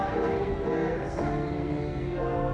Rosch Ha-Schana, Frankfurt am Main, Deutschland - Street sounds some days before Rosch Ha-Schana
In a few days before the jewish new year some people are singing some songs after a short speech, obviously an open window, while cars are parking, motorcycles are driving down the street...